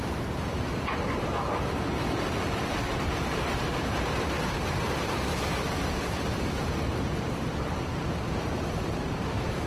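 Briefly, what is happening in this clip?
Wind buffeting the microphone over a steady outdoor rush.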